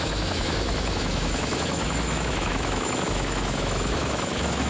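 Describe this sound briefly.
Turbine helicopter running steadily, its engine and rotor making a dense, even noise with a thin high whine from the turbine.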